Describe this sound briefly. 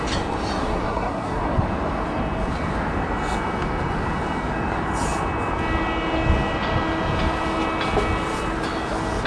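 Wind buffeting an action camera's microphone high on a steel tower crane, with knocks and clanks of hands and boots on the mast's steel ladder and rails.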